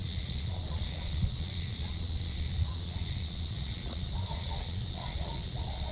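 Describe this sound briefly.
Evening insect chorus.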